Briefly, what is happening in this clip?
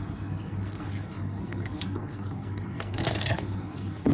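Felt-tip marker faintly scratching over paper as boxes on a savings tracker are coloured in, over a low steady hum.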